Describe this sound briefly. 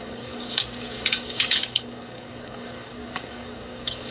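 Bradley Kimura balisong flipped in the hand.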